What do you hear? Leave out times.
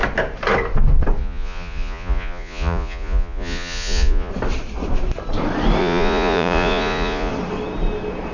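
A key clicking and rattling in a hotel room door lock.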